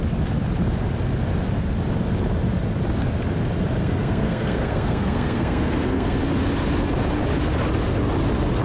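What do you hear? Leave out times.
Snowmobile engine and track running steadily at speed, with wind noise on the microphone.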